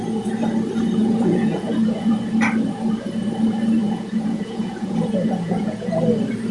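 Steady low machine hum that warbles and pulses, with a water-like churning quality, and a single sharp click about two and a half seconds in.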